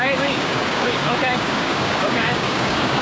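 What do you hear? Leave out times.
A whitewater rapid rushing loudly and steadily close to the microphone, water churning and pouring through a narrow slot between boulders.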